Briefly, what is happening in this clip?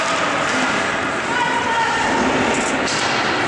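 Ice hockey game in a rink: voices calling out and talking through most of it, over a steady bed of rink noise, with scattered sharp knocks of sticks and puck.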